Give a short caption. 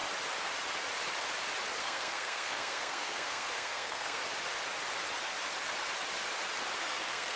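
Waterfall splashing down into its plunge pool: a steady, even hiss, bright with little low rumble.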